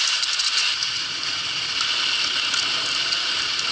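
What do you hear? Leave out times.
Steady rush of wind on the camera and tyres rolling over soft, groomed snow as a mountain bike runs downhill, with the frame rattling.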